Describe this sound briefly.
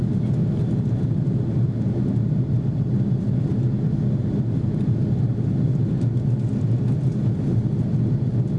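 Steady low rumble of cabin noise inside an Airbus A330 in flight: engine and airflow noise heard from a window seat, unchanging throughout.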